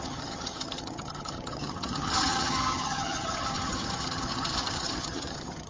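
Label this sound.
fishing reel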